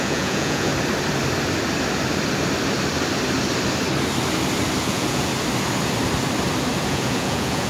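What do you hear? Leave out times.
A wide waterfall and the river below it rushing: a steady, unbroken noise of falling water.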